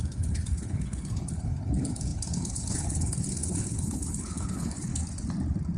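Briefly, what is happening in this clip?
A group of cruiser and touring motorcycles riding past one after another, their engines running steadily and low-pitched throughout.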